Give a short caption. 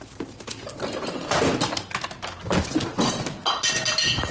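Things on a cluttered workshop desk being swept and knocked off.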